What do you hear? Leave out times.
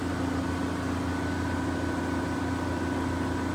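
Steady hum of plant machinery: air compressors and a chiller that cools the antifreeze run through the injection molds.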